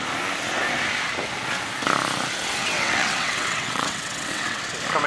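Distant enduro motorcycle engines droning steadily as bikes ride around the dirt course, with a faint rise and fall in revs partway through.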